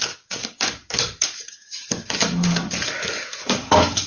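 Tarot cards being shuffled and handled to draw the next card: a quick, irregular run of crisp card clicks and snaps, with a short low murmur from the reader a little past the middle.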